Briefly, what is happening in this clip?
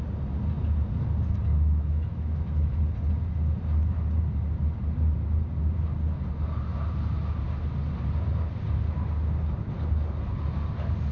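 Cabin noise of an N700-series Tokaido Shinkansen Nozomi running at high speed: a steady low rumble, with faint high tones that come and go.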